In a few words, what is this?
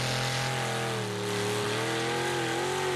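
truck engine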